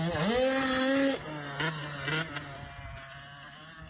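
Motocross bike engine revving up sharply about half a second in and held high for about a second, then two short throttle blips, fading as the bike pulls away.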